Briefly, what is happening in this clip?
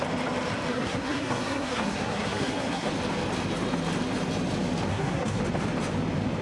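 Class 66 diesel freight locomotive passing with a steady engine hum, hauling hopper wagons.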